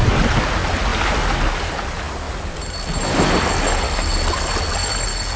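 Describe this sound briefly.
Water splashing and churning.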